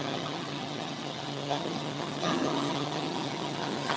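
Steady low electrical hum with an even hiss, typical of aquarium equipment running, with a few faint soft swells partway through.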